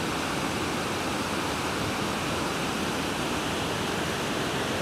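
Steady, loud rushing of big whitewater rapids.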